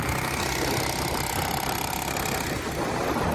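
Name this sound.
ATV engine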